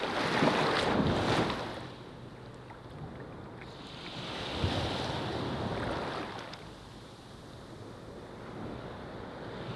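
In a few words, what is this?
ocean waves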